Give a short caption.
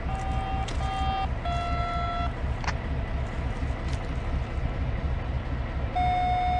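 Diesel engine of a LORAM maintenance-of-way power unit running with a steady low throb.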